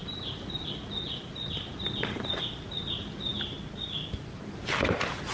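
Baby chicks peeping: a regular run of high, falling cheeps, about two or three a second, that stops about four seconds in. Near the end comes a loud paper rustle as a page of a large picture book is turned.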